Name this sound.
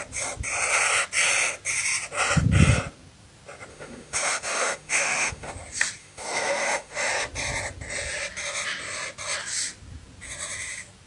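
pen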